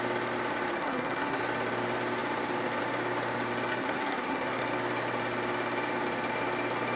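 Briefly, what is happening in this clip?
Vertical milling machine running.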